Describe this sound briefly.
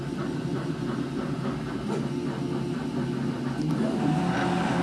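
Prusa i3 3D printer running a print: its stepper motors whine in shifting pitches as the head moves, over the steady whir of its cooling fan.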